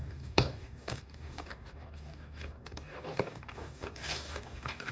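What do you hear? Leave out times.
Hands handling pens and their plastic blister packets on a wooden desk while a ring-bound notebook is brought in. There are a few light clicks and taps.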